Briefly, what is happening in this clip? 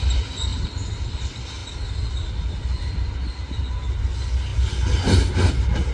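Electric commuter multiple-unit train approaching and passing close by.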